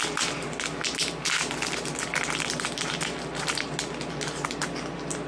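Small plastic toy wrapper crinkling and crackling as it is handled and pulled open by hand. The crackles come thick in the first couple of seconds, then thin out to scattered light ticks.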